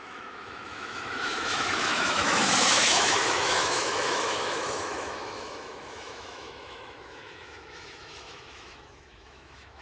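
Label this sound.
model jet turbine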